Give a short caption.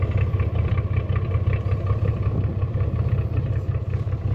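Boat's diesel engine running.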